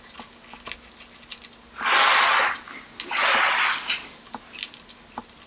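Light scattered clicks and taps of small screws and a screwdriver on the metal and plastic of a white MacBook's battery compartment. Two short rushes of hissing noise come about one and a half and three seconds in.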